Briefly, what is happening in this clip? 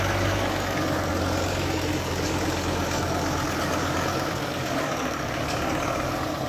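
Lamborghini 95 hp tractor's diesel engine running steadily under way while carrying a round bale on its front loader, growing louder as it comes closer.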